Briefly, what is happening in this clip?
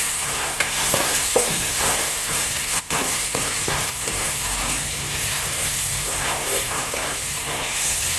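Bitter gourd, tomato, onion and egg sizzling in a frying pan as they are stirred, with scattered scrapes and knocks against the pan.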